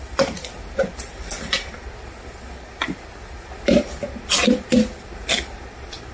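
Oil bottles and their caps being handled on a table: a scatter of light clicks and knocks, the loudest about four and five seconds in.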